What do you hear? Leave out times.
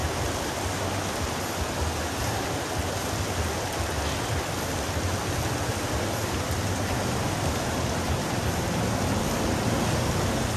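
Steady rain falling on the street and roofs, an even hiss.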